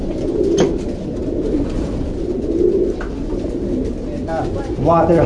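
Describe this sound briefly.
A loft full of domestic racing pigeons cooing, a continuous overlapping chorus of low coos.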